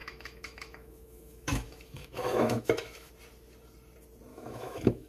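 Spoon scraping and tapping in a small ceramic cup as soft squash filling is scooped out. There are two sharp knocks of dishes on the counter, one about one and a half seconds in and one near the end, with a rubbing scrape between them. A steady hum runs underneath.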